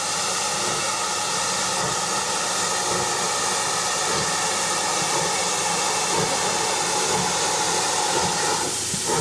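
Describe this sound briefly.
GWR Collett 2251 class 0-6-0 steam locomotive No. 3205 releasing a loud, steady hiss of steam from around its cylinders, typical of open drain cocks as it gets under way.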